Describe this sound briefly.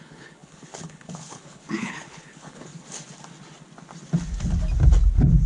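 Footsteps and knocks of a person carrying an overturned canoe on a rocky portage trail, heard from inside the hull.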